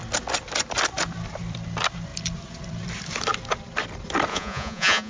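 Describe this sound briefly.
Hard plastic parts and wiring of a scooter's front body being handled and fitted, giving small sharp clicks and rattles.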